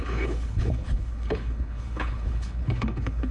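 Cabin air filter's frame rubbing and scraping against the plastic housing as it is pushed into its slot behind the glove box, with scattered sharp plastic clicks and knocks, the sharpest about half a second in.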